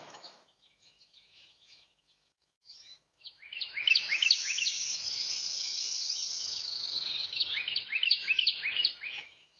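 Small songbirds chirping quickly and repeatedly over a steady high hiss, starting about three and a half seconds in and stopping just before the end. A short burst of rustling noise comes just under half a second in.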